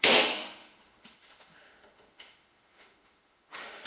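A sharp metallic snap with a short ringing tail as the new gas lift support strut's end fitting goes onto its ball stud on the rear glass hatch, with a few faint clicks after it. Another sharp knock comes near the end.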